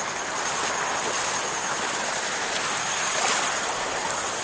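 Fast-flowing floodwater rushing past in a steady, unbroken wash of noise.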